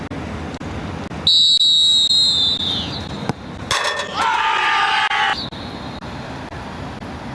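A referee's whistle blown in one long, steady, shrill blast lasting about a second and a half, signalling that the penalty kick may be taken. About a second later a long, high shout rings out, over the steady murmur of an outdoor football ground.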